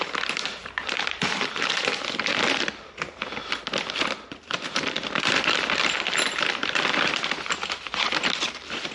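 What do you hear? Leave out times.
Clear plastic packaging bags crinkling and rustling as they are handled.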